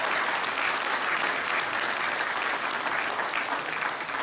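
Large audience applauding, dense and steady sustained clapping.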